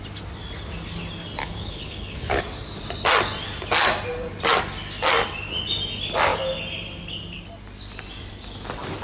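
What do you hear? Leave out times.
Birds calling.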